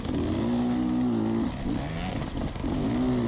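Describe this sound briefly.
Off-road dirt bike engine heard from on board, revving up and falling back again and again as it rides a dirt trail, with wind noise over the microphone.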